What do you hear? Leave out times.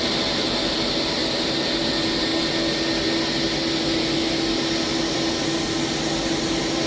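Polyester POY spinning line machinery running: a steady industrial hum with a constant mid-pitched tone over a broad, airy hiss.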